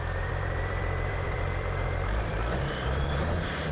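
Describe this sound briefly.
Freshly rebuilt John Deere 6068T 6.8-litre turbocharged inline-six diesel on a test run.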